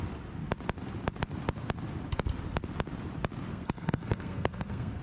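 Aerial fireworks shells bursting: a rapid, irregular series of sharp bangs, about three or four a second, over a steady low rumble.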